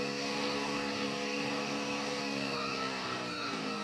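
Large vintage long-bar chainsaw running at speed while cutting through a log. About three seconds in, its pitch sags as the engine labours under the load of the cut.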